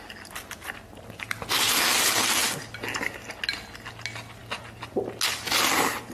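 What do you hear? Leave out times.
Someone eating tomato beef instant noodles.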